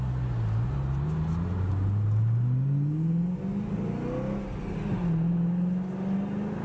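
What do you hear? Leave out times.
BMW E90 M3's 4.0-litre V8, fitted with exhaust cutouts, accelerating from inside the cabin.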